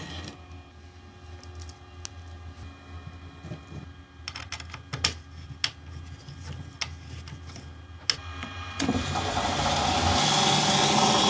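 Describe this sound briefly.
Small metal clicks and clinks as aluminium jig parts and screws are handled and tightened, over a low steady hum.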